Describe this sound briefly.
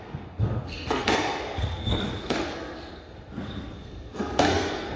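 Squash rally.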